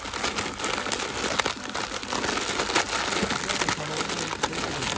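Block of dry Sapporo Ichiban Shio Ramen noodles being crushed by hand inside its sealed plastic packet: continuous crinkling of the bag with dense crackling as the noodles break up.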